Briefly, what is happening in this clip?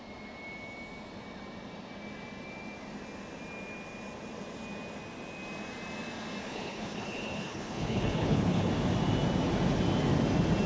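Jet turbine engine spooling up.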